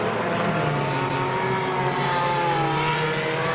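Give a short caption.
Several unlimited banger racing cars' engines revving at once in a pile-up, many engine notes rising and falling over one another.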